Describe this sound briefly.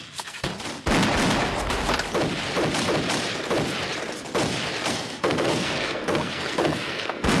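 Dramatised gunfire in a night firefight.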